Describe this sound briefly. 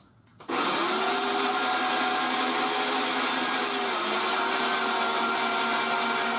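A few faint ticks.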